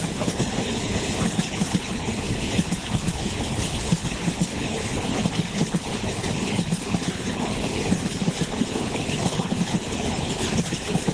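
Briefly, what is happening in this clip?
Freight train locomotive approaching and passing close.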